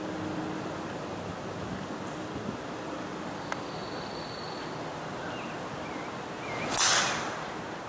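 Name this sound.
golf drive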